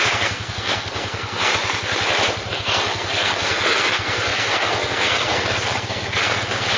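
Four-wheeler (ATV) engine idling steadily with a low, even hum. Footsteps crunch through dry leaf litter over it.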